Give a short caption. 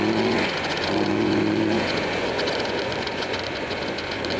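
Buell 1125R's V-twin engine under way, with steady wind rush over the on-board microphone.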